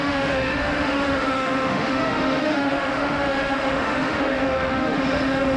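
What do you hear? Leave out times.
A pack of 100cc two-stroke Formula A racing kart engines running at high revs. The sound is a steady, continuous note made of several engine pitches that rise and fall together as the karts race close together.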